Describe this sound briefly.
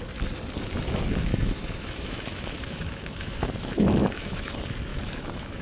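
Wind buffeting the microphone as a steady low rumble.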